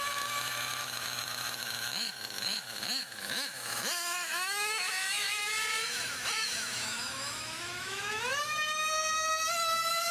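Radio-controlled car's motor whining, its pitch wobbling up and down a few times, then climbing sharply about three and a half seconds in and again near the end, where it holds at a high steady pitch as the car runs at speed.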